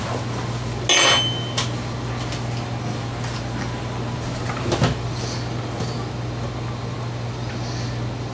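A metal spoon clinks down on a hard surface about a second in, ringing briefly, followed by a lighter tick and, near the five-second mark, another softer knock.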